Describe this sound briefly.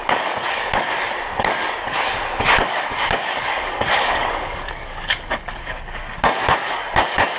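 Handgun shots fired rapidly in quick pairs and short strings, with brief pauses between groups: a competitor shooting a timed practical-pistol (IPSC) stage.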